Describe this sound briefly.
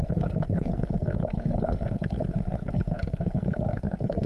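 Shallow sea water heard through a camera held just under the surface: a muffled, steady rush of moving water as waves wash over it, with faint crackling.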